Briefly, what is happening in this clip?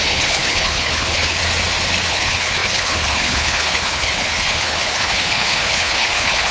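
Steady rain falling on a garden pond and the plants around it, mixed with the splash of the pond's bubbler.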